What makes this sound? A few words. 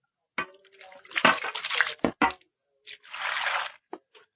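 pouring water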